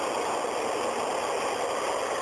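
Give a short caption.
EF65 electric locomotive hauling a train set past on the rails.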